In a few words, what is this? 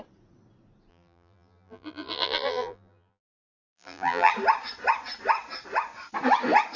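zebra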